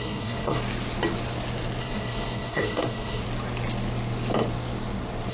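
Chicken, pechay and bell pepper sizzling in a hot pan while being stirred with a wooden utensil, with a few short knocks of the utensil against the pan, the loudest about two and a half and four seconds in.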